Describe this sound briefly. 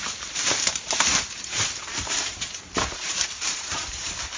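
Footsteps on dry grass and rocky ground, with twigs and brush rustling against clothing, in close, irregular crunches and crackles.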